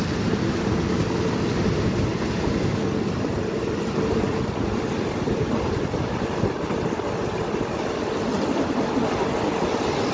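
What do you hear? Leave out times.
Passenger carriages of a moving train heard from alongside the carriage: a steady, loud, low rumble of the wheels running on the rails.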